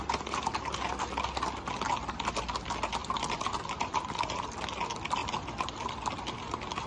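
Hooves of several horses walking on an asphalt road: a dense, irregular, overlapping clip-clop.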